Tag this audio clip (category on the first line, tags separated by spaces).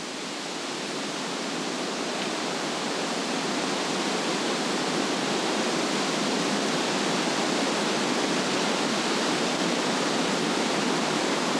Soundscapes > Other
gusts howling wind wind-chimes